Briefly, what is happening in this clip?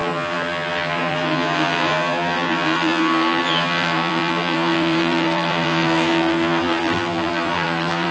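The S.S. Badger's shipboard machinery humming steadily as the ferry gets under way.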